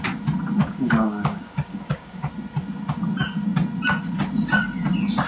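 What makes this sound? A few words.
dog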